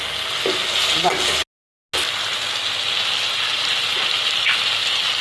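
Onion, capsicum and grated tomato masala sizzling in a hot metal kadhai while a perforated slotted spoon stirs it, with a few scrapes against the pan. The sound cuts out completely for about half a second, around one and a half seconds in.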